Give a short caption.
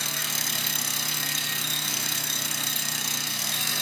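A powered rope winch running steadily as it hauls a line.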